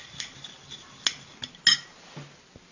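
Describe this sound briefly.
Metal spoon clicking and scraping against a small glass bowl while stirring a thick paste: a few scattered light clicks.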